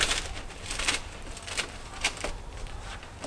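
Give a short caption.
Thin scrap-metal sheets being set into fine gravel by gloved hands as concrete form boards: gravel crunching and scraping, with scattered sharp clicks and clinks of metal.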